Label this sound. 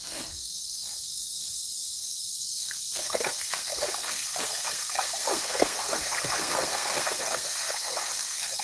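water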